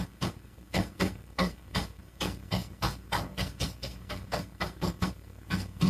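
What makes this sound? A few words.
paintbrush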